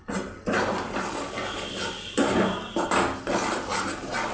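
A metal spatula scraping and stirring thick masala paste around a metal kadai, in repeated strokes about one a second.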